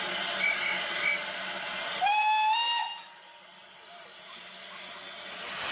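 Full-size steam locomotive hissing steam, with one short whistle blast about two seconds in that rises slightly in pitch. The hiss then dies down, and near the end a loud rush of escaping steam starts up.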